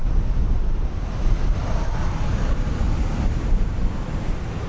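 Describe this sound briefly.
Boeing 737 jet engines running on the runway under a steady low rumble.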